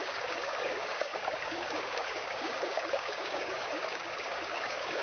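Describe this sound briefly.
Shallow stream running over rocks: a steady rushing and trickling of water.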